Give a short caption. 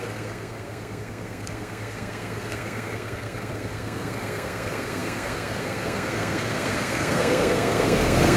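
Ambient meditation sound piece.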